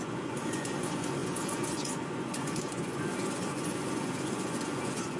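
Small paint-spraying rig in use for a white base coat: a motor, most likely the airbrush compressor, runs steadily, and short hissing bursts of spray come and go about three times.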